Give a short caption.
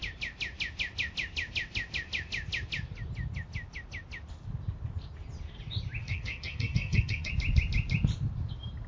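Songbirds singing: two long, even trills of quickly repeated high notes.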